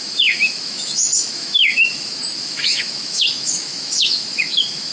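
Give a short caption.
Outdoor nature ambience: many short bird chirps and calls, scattered irregularly, over a steady high-pitched insect drone.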